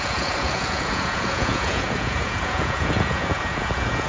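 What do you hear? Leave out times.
Straight-piped six-cylinder turbo diesel of a Ford 8240 tractor working under load while pulling a four-furrow plough, with a faint turbo whistle.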